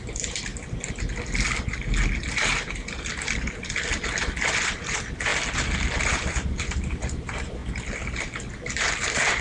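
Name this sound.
plastic packaging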